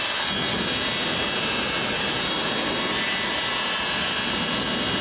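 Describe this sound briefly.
Electric heat gun running steadily, its fan blowing hot air onto a cracked plastic bumper, with a high whine over the rush of air.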